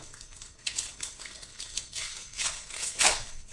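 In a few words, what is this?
plastic wrapper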